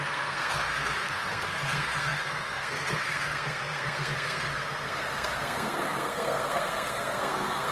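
Model freight train running on the layout's track: a steady rolling noise of metal wheels on the rails over a low electric motor hum.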